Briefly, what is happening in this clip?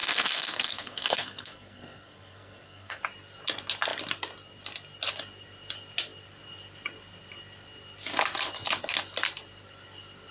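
Metallised plastic snack wrapper crinkling and crackling in the hands as it is handled and torn open, in several bursts with pauses and scattered small crackles between them.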